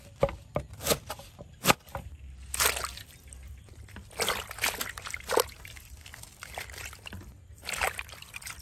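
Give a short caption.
A large knife chopping a cabbage on a wooden cutting board: a run of sharp, irregular chops.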